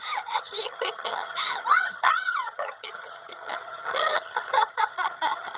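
A girl laughing hard in a string of short, high giggling bursts, with a woman's laugh near the end.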